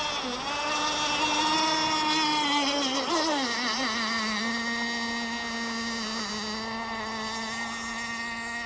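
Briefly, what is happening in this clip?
Kyosho GT32 two-stroke nitro marine engine in an RC boat running at part throttle on the water. Its high buzzing note steps up and down several times as the throttle is eased and opened.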